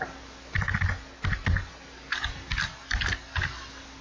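Typing on a computer keyboard: about a dozen short keystrokes in uneven bursts, as a short name is typed in.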